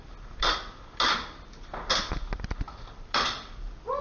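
Airsoft gun fired in single shots: four sharp cracks at uneven intervals, each with a short echo, and a quick run of light clicks between the third and fourth.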